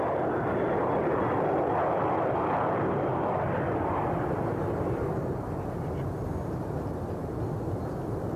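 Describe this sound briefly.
Jet airliner's engines on a low approach.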